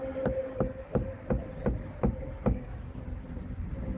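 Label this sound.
cleaver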